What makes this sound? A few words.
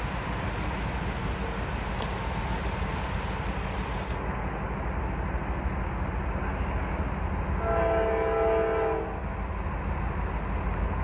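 train horn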